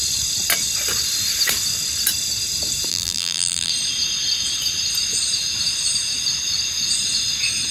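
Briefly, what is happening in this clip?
Night insects, crickets, chirping steadily in high, continuous tones.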